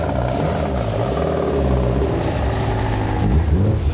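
Racing touring cars' four-cylinder engines, a BMW M3 and an Opel Kadett, revving as the cars pull away, the pitch dipping and rising with the throttle.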